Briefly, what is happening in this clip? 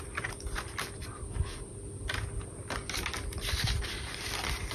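Plastic binder sleeves, a laminated card and banknotes being handled and slid into a pocket: irregular light crinkling, rustling and small clicks, over a faint steady hum.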